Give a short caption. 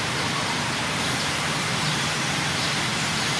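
Steady background rumble and hiss with a continuous low hum, like distant road traffic.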